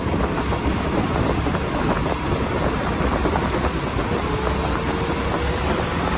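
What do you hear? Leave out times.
Motorcycle engine running steadily at cruising speed, its note drifting slightly, under a constant rush of wind over the handlebar-mounted microphone.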